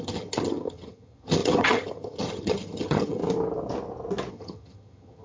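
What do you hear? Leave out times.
Foosball table in play: sharp clacks of the plastic players and rods striking the ball and the table, in rapid flurries with short lulls between rallies.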